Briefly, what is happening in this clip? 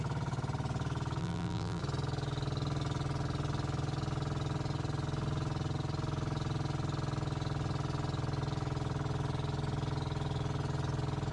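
Small engine of a bangka outrigger boat running under way with a rapid, even beat.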